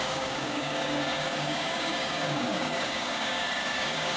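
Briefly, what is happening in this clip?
iRobot Roomba 880 robot vacuum running on a thick rug, giving a steady whirring hum with several steady tones from its vacuum motor and brushes.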